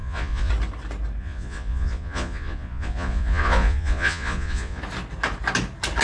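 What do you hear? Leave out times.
Irregular clicks, knocks and rustles of electrical wires being folded and pushed into a wall box and a motion sensor switch being pressed in against the box.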